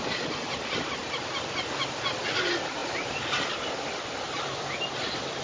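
Gulls giving many short, high calls that slide in pitch, over the steady rushing noise of a boat moving on the water.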